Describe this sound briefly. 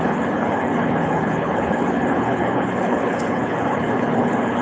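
Steady rumble and hum of trains standing or moving in a railway station hall.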